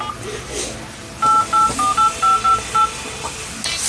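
Phone keypad dialing tones as a number is keyed in on a smartphone: a quick run of about eight short two-tone beeps, starting about one and a half seconds in.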